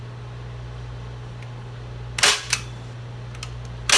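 Manual staple gun firing T50 staples through canvas into a wooden stretcher bar: two sharp snaps, a little under two seconds apart, each followed by a smaller click as the handle springs back. A steady low hum runs underneath.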